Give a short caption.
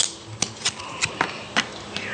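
A foil hockey-card pack wrapper crinkling and tearing open, with sharp crackles and clicks as the cards are pulled out.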